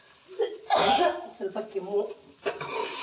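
A woman coughing: one loud cough about half a second in, then throat sounds and a further cough a little before the end.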